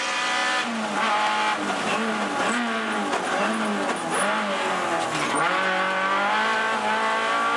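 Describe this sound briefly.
A race car's engine running hard at a hillclimb, its note falling and rising as it brakes and accelerates through a bend.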